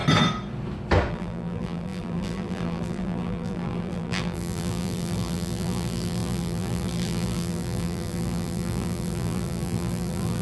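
A few knocks and clatters of kitchenware, then a kitchen tap running steadily from about four and a half seconds in, filling a glass measuring cup with water.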